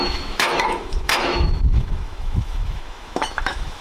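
Hammer blows on steel: three hard clanging strikes in the first second and a half, then two lighter ones about three and a half seconds in, knocking a heated bolt on a Ford twin I-beam control arm mount into line. Heavy wind buffets the microphone.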